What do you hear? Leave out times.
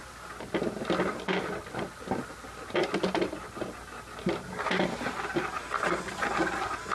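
A cat pawing at a ball inside a hard plastic dome toy.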